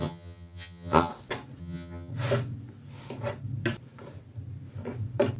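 Bread dough being kneaded by hand on a wooden table: soft, irregular thuds and slaps as the dough is pushed down and folded over, about one a second. A low steady hum runs under it from about one and a half seconds in.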